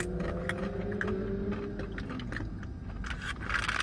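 Crunchy dried apple crisps being bitten and chewed, with sharp crunches scattered throughout and a denser run of crunching near the end.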